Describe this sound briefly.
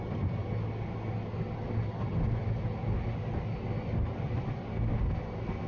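Road and engine noise inside a car cruising on a motorway: a steady low rumble, with a few short low thumps.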